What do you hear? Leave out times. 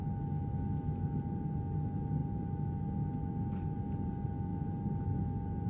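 Steady low rumble of a moving vehicle heard from inside, with a constant high whine over it.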